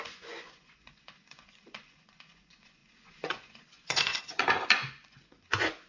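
Cutlery and kitchenware clinking and knocking in short, scattered clicks. A busier run of clatter comes around the middle, and one sharp knock follows about five and a half seconds in.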